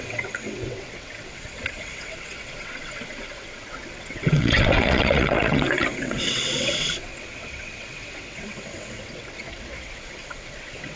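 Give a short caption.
A scuba diver's regulator underwater.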